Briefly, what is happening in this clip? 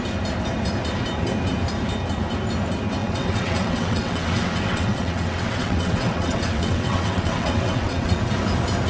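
Freight train's tank cars rolling past at a grade crossing: a steady rumble and clatter of steel wheels on rail.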